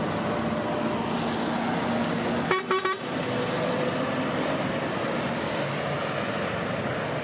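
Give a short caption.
Heavy diesel engines of a convoy, a Liebherr LTM 1750-9.1 nine-axle mobile crane and heavy-haul tractor units, running under load as they pass.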